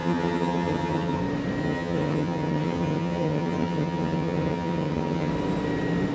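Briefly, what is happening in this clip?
1994 TMC RTS transit bus under way, heard from inside the passenger cabin.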